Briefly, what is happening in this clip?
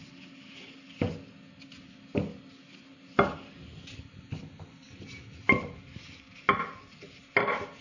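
Kitchen utensils knocking against dishes.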